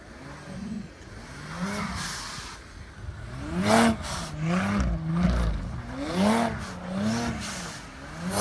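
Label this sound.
car engine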